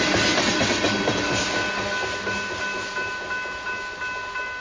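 Freight train tank cars rolling past, their wheels clattering over the rails, fading away as the end of the train goes by about two seconds in. A grade crossing bell rings steadily throughout, its rapid dings standing out once the train has passed.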